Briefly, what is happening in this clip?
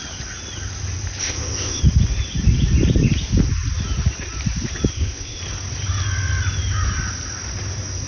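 Birds calling repeatedly in short arching calls over a steady high insect drone, with low rumbling on the microphone. The drone starts and stops abruptly.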